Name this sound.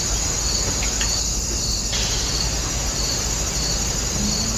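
insects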